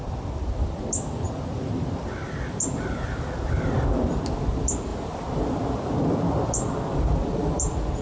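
American crow cawing three times, about two to four seconds in, and a small bird giving short high chirps every second or two, over the steady low rumble of a jet airliner flying high overhead.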